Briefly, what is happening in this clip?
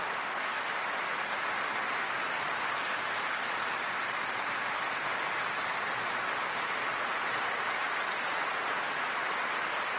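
A large audience applauding in a standing ovation: dense, even clapping that breaks out suddenly and holds at a steady level.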